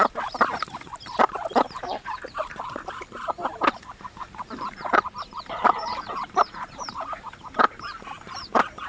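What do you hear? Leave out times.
Free-range chickens clucking.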